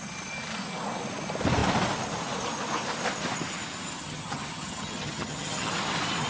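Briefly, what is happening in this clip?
Military helicopter running with a high turbine whine and a regular rotor beat.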